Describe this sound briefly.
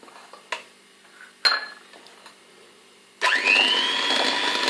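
A few light knocks.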